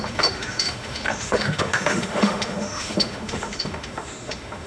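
Scattered plastic clicks and knocks as hands work a cable through a hole in a plastic kayak's gunwale. Short high ticks and chirps repeat in the background.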